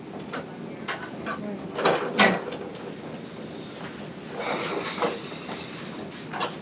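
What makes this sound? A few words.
equipment handling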